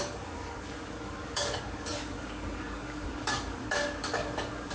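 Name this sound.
wok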